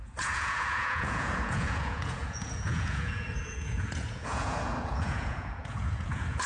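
Ball bouncing with thuds on a hardwood gym floor, echoing in a large hall, with three short bursts of hiss.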